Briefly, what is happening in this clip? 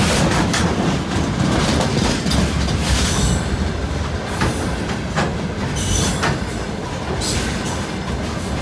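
Container freight train rolling past: the flat wagons' wheels clatter over the rail joints in a steady, uneven run of clacks.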